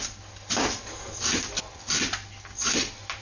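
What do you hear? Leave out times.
Chef's knife chopping onion on a plastic cutting board.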